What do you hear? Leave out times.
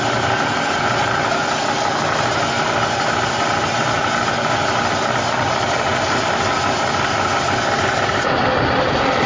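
Bridgeport Series 1 2 HP Vari-Speed milling head running with a steady, loud mechanical racket of rattling and rubbing from inside the head. The owner believes the fault lies in the upper variable-speed pulley and belt drive, not in the spindle bearings or the bull gear.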